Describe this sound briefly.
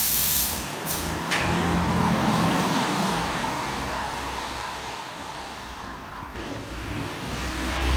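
Workshop compressed air hissing in loud bursts that start and stop sharply, over a continuous lower hiss.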